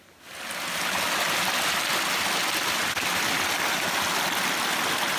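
Small stream running over rocks: a steady rushing of water that fades in about half a second in.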